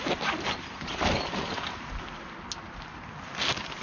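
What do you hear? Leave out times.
Gloved hands rummaging through plastic rubbish bags, with rustling, crinkling and irregular knocks as things are shifted.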